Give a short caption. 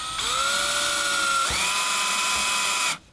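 Power drill driving a screw into the top of a wooden post.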